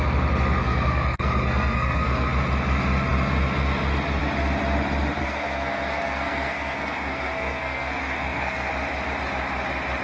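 Diesel tractor engine working hard with an even low throb, pulling an overloaded sugarcane trailer so heavy that the tractor's front wheels are lifted off the ground.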